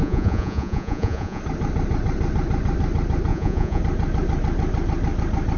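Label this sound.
boat engine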